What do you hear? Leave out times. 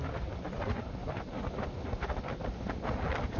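1984 Johnson 70 hp three-cylinder outboard running, with wind buffeting the microphone.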